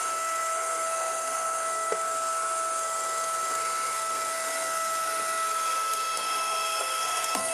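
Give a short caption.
Log splitter running under load, its motor and pump giving a steady whine as the ram forces a leather boot against the steel wedge.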